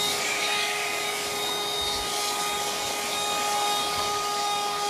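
Small cordless handheld vacuum cleaner running steadily: a constant motor whine over the hiss of its airflow. Its battery has not yet been charged.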